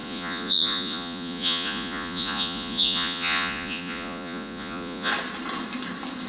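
Table tennis ball in a rally: quick sharp clicks of bat strikes and table bounces, some with a short high ping, from about a second in until about three and a half seconds, then a single click about five seconds in. A steady low hum runs underneath.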